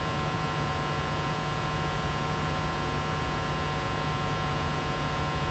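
Steady electrical hum and hiss with several faint steady high tones, unchanging throughout: line noise in the audio feed, with no sound of the stamping heard.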